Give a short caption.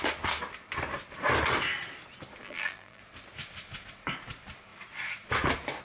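Hands working mixed-bed ion-exchange resin down into the neck of a nearly full deioniser vessel: irregular knocks, taps and short gritty rustles.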